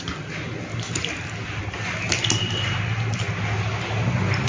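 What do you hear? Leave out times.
Eating by hand: wet squishing as rice is mixed with curry on a plate, and chewing, with many short scattered clicks of mouth and fingers.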